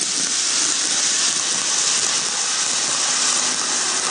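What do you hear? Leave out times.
TOMIX N-gauge model trains, an Odakyu 50000 VSE and a 4000 series, running on superelevated track.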